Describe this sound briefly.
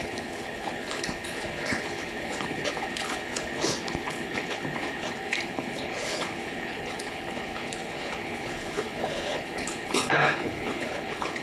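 Metal tongs clacking and scraping on an electric grill's plate as food is moved around.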